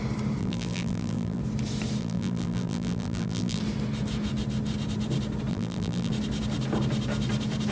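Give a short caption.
Green wax crayon colouring back and forth on paper.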